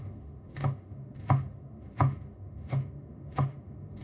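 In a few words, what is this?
kitchen knife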